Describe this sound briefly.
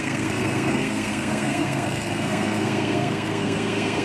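Industrial programmable pattern sewing machine (FOXSEW) stitching at speed, with its needle bar running steadily.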